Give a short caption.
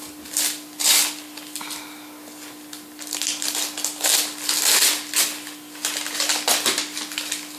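Christmas wrapping paper being torn and crinkled off a gift box by hand, in irregular bursts of ripping and rustling. A faint steady hum runs underneath.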